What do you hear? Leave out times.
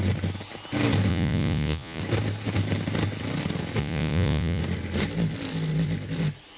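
Lidl-brand electric straight grinder running, its rotary burr carving a groove into olive wood.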